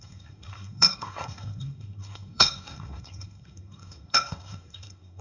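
Metal spoon stirring soya chaap pieces in a thick curd marinade in a glass bowl, with soft wet mixing sounds. The spoon clinks sharply against the glass three times, about a second and a half apart.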